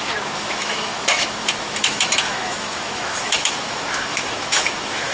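Irregular sharp clicks and light taps of hands working a storm window and its fittings free at an upper window, about a dozen over a few seconds, the loudest about a second in.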